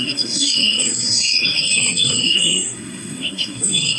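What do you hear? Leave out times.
A flock of small birds chirping and chattering without a break: many short, high chirps and buzzy trills overlapping.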